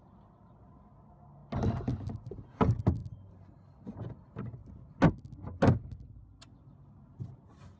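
Bicycle being lifted and set down in the cargo bed of a utility vehicle: a run of clattering knocks and clunks starting about one and a half seconds in, with a few loud bangs as the frame and wheels hit the bed.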